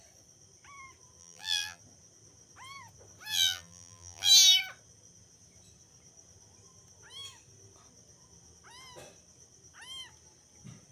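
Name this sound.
kitten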